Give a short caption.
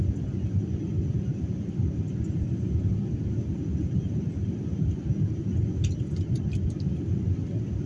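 Jet airliner cabin noise in flight during the climb: a steady low rumble of engines and airflow.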